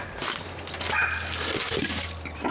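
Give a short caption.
Scuffing and rustling over dry leaves on concrete with scattered light knocks.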